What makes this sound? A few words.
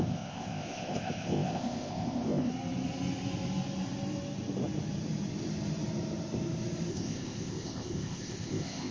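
electric train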